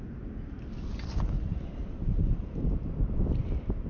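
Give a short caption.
Wind buffeting the microphone in uneven gusts, a low rumble that swells and drops, with scattered sharp clicks from handling the line and rod.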